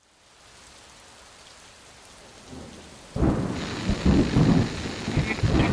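Thunderstorm: rain hiss fades in, then a sudden loud thunderclap about three and a half seconds in, followed by rolling rumbles over the rain. Near the end a wavering, gliding high tone joins in.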